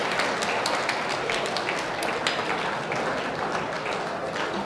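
Crowd applauding, many separate hand claps over a steady wash of clapping, slowly dying down.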